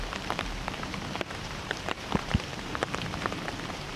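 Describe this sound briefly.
Steady rain falling, a dense patter of drops.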